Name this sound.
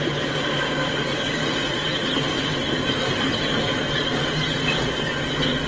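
freight train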